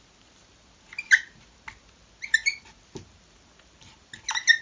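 Dry-wipe marker squeaking on a whiteboard as numbers are written, in three clusters of short high squeaks, with a soft tap of the pen tip between them.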